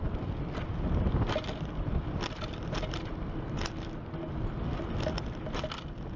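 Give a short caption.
Bicycle rolling along a paved path, heard from a handlebar-mounted camera: a steady rolling noise with wind buffeting the microphone, and frequent clicks and rattles from the bike and its front basket over bumps.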